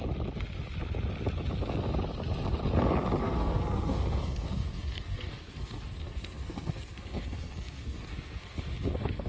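Wind buffeting the microphone of a camera on a moving bicycle: a dense low rumble that swells about two and a half to three and a half seconds in, with scattered small knocks from bumps in the path.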